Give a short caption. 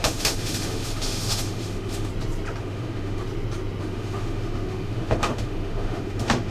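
Hands handling and opening a cardboard box of trading cards: a few sharp crinkles and clicks of the cardboard.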